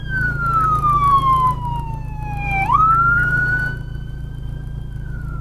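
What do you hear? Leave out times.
Police car siren wailing, its pitch sweeping slowly up and down in long cycles as it approaches.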